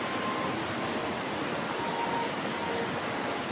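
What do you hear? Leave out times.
Hinanger waterfall: a steady rush of falling water.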